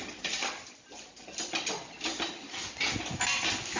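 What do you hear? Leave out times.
Irregular metal clanks and knocks from tools and steel parts being handled during installation of a monkey crane.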